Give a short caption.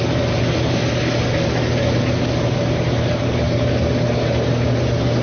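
A steady mechanical hum with a low, even tone over a watery wash.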